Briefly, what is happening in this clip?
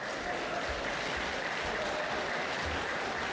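Audience applauding, starting sharply a moment in and holding steady.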